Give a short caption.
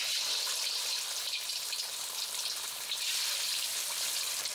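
Masala-coated rohu fish pieces deep-frying in hot oil in a kadhai: a steady sizzle with fine crackles throughout.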